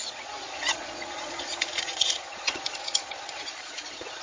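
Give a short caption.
Light, scattered metallic clicks and taps of hex keys and hand tools being handled.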